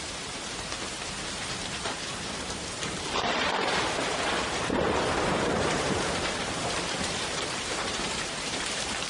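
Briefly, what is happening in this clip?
Thunder over steady rain.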